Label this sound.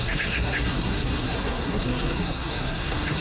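animal call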